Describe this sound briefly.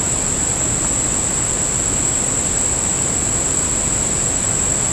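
A chorus of insects (crickets or cicadas) making a steady, unbroken high-pitched drone.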